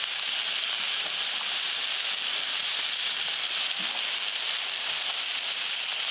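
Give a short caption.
Chicken pieces sizzling steadily in a hot grill pan over a fire, with scattered faint pops.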